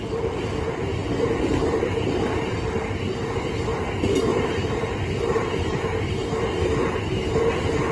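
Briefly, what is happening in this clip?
Freight train of biomass hopper wagons rolling past.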